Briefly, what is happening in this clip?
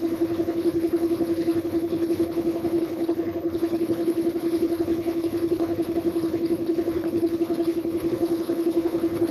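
Compressed-air spray gun hissing as it sprays matte black paint onto a motorcycle wheel rim.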